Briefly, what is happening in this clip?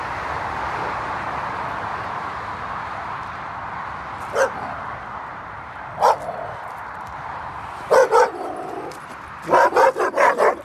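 A muzzled, dog-reactive bull-lurcher barking at another dog.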